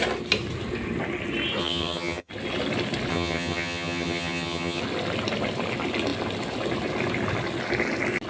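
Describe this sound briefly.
Chicken curry gravy simmering in a pan, a steady bubbling sizzle.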